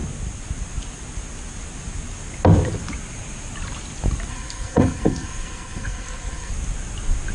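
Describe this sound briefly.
Paddling a plastic sit-on-top kayak.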